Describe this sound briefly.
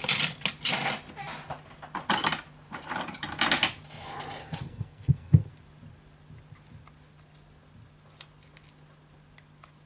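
Scratching, crackling handling noise from fingers and a tool working at a smartphone's glued-in battery.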